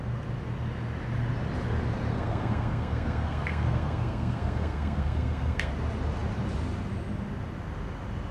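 Lawn mower engine running steadily, a low drone, with a couple of faint small clicks.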